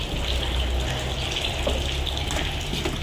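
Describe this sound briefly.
Steady faint background hiss with a low hum, broken by a few soft clicks and taps as knives are handled and slid into leather sheaths.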